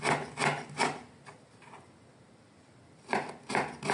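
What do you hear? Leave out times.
Kitchen knife chopping fresh ginger on a wooden cutting board.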